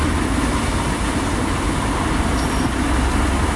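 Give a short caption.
Heavy rain falling on a flooded street, with cars and vans driving through the standing water, their engines and tyres splashing.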